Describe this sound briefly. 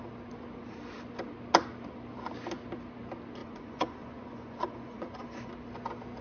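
Scattered light clicks and taps of a screwdriver and screws working on a motorcycle's plastic side fairing as its screws are taken out.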